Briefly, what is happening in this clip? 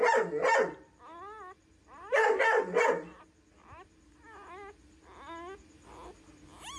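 A dog barking in rapid runs.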